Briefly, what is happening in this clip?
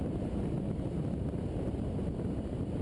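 Jeep Cherokee driving on a gravel track, heard from a hood-mounted camera.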